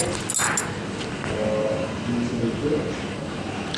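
A few light clinks of a ceramic tea cup being handled, about half a second in, with one more small click shortly after, in an otherwise quiet room.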